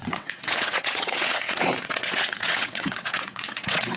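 Foil blind-box pouch crinkling continuously as hands turn and squeeze it.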